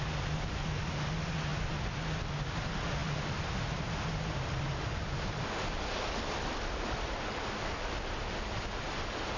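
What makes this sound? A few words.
drone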